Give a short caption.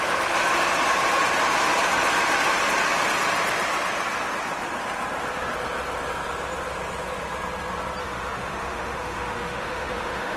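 Steady outdoor background hum with a few faint steady tones.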